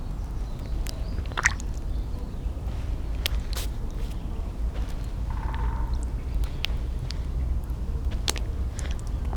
spring, woodpecker, airplane ...